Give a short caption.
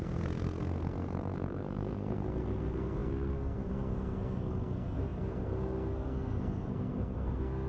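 Honda CG 160 Titan's single-cylinder engine pulling under throttle, heard from the rider's seat with wind rumble on the microphone.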